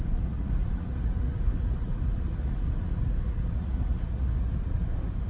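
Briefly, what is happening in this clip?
Car driving.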